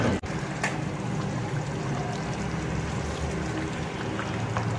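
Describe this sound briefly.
Chicken curry simmering in a pot and being stirred with a spoon through the liquid gravy.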